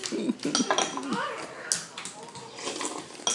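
About half a dozen sharp clinks with a brief high ring, the loudest near the end, like dishes or cutlery being handled, with a small child's voice vocalizing between them.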